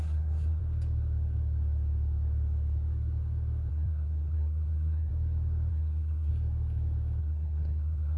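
Steady low rumble of a car engine running, heard from inside the cabin.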